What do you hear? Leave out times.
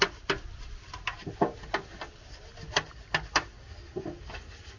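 Metal loaf tins, bowls and utensils being handled on a table: scattered knocks and clinks throughout, over a steady low rumble.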